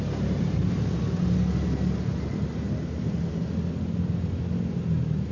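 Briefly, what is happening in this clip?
Motorcycle engine running in slow traffic, its pitch rising and falling a few times as the rider opens and eases the throttle. Surrounding traffic noise runs underneath.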